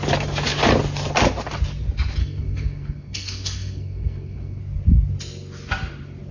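Paper instruction sheets being handled and their pages turned, rustling in a few short bursts, over a faint low hum.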